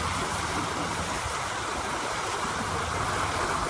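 Steady splashing rush of a fountain aerator spraying water on a lake.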